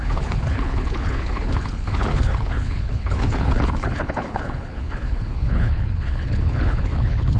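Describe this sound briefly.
Wind buffeting the microphone during a fast mountain-bike descent, with tyres running over dirt and the bike rattling and knocking over rough ground.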